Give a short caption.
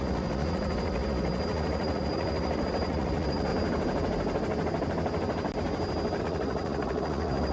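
Helicopter engine and rotor running loud and steady, heard from inside the cabin as it descends and sets down on a lawn.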